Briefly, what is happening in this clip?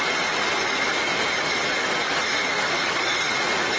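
Steady, loud running noise of a bottling line: conveyors carrying glass bottles and the machines on it, with a constant high-pitched tone held throughout.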